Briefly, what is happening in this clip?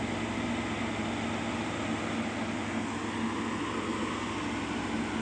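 DGS-440 dynamic track stabilizer rail machine running.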